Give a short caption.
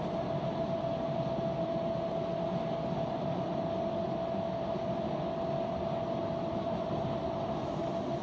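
Ring die organic fertilizer granulator and its feed belt conveyor running steadily under load as compost is fed into the hopper: an even machine noise with a constant whine.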